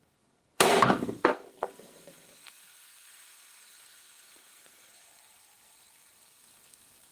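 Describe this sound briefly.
A sealed aluminium soda can bursting open under a red-hot nickel ball.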